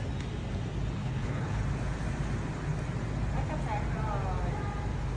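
Steady low rumble of motor traffic, with voices talking briefly about three and a half seconds in.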